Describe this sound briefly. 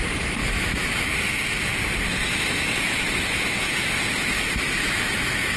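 Sea surf breaking and washing over shoreline rocks in a steady rush, with wind on the microphone.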